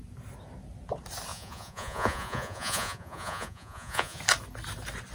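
Pages of a hardcover picture book being handled and turned: faint paper rustling and scraping with small clicks, busiest near the end.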